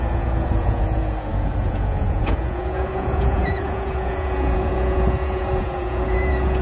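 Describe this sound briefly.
Heavy diesel engine and hydraulics of an excavator working, a steady low rumble with a whine that dips and comes back up in pitch several times as the load changes.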